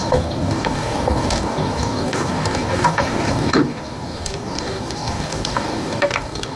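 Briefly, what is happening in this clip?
Chopsticks and spoons stirring cold noodle soup in stainless steel bowls.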